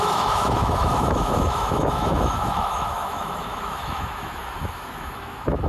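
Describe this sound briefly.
A pair of CrossCountry Voyager diesel-electric multiple units passing through the station.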